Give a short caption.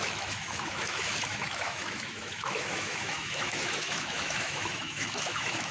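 Floodwater sloshing and lapping steadily as someone moves through it, with small splashes and trickles.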